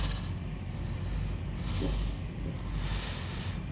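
Motorcycle engine running with a steady low rumble, with short bursts of hiss over it, the loudest about three seconds in.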